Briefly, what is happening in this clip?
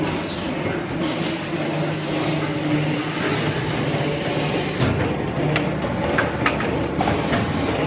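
Roof-tile production machinery running.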